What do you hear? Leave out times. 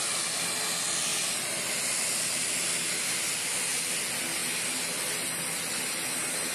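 ATR-72's twin turboprop engines and propellers running as the aircraft taxis.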